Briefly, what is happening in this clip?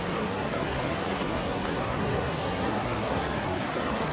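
River water rushing steadily, an even, unbroken roar of flowing water.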